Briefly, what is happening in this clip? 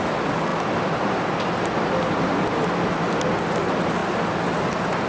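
Loud, steady rushing noise of heavy rain.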